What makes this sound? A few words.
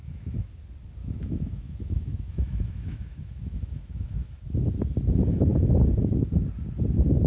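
wind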